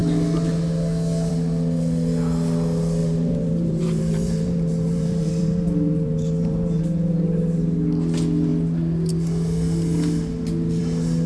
Organ in the Gedächtniskirche
Organ of the new Kaiser-Wilhelm-Gedächtniskirche with construction workers working on the old part of the Kaiser-Wilhelm-Gedächtniskirche in the background.